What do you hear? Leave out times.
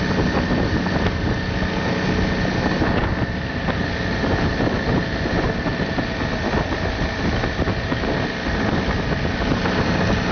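ATV engine running steadily under way, its note shifting a little with throttle, with wind noise on the microphone.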